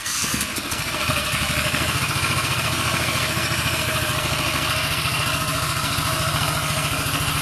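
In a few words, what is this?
small engine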